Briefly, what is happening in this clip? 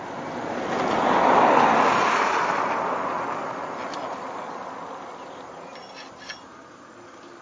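A passing vehicle.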